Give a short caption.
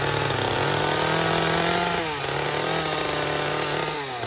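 Two-stroke chainsaw running and being revved.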